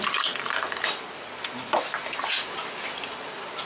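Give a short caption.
Ladle scooping thick tomato marinade from a stainless steel pot and pouring it into glass jars: liquid splashing and dripping, with a few sharp clinks of the ladle against the pot and jar rims.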